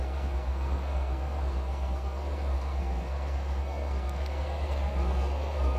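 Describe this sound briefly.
1979 Ford Mustang's 302 V8 (5.0 L) with a two-barrel carburettor idling steadily, heard close to the exhaust outlet as a deep, even hum with no revving.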